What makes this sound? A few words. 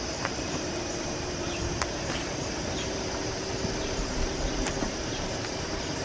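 popcorn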